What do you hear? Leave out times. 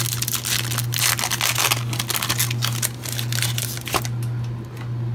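Foil booster-pack wrapper of Pokémon trading cards being torn open and crinkled by hand.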